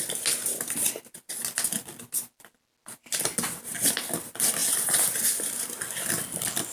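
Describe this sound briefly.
Sheet of A4 paper being folded and creased by hand into a paper airplane: irregular rustling and crinkling, with a couple of brief pauses.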